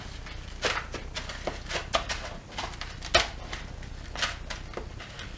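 Crushed crunchy coating crackling and rustling in a plastic tub as a piece of chicken is pressed and turned in it by hand, in short irregular crunches.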